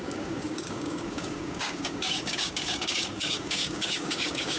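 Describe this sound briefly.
Fried rice being stir-fried in a metal wok.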